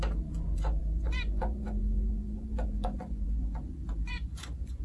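Zebra finch calling: three short calls about two to three seconds apart, among many sharp little ticks, over a low steady hum.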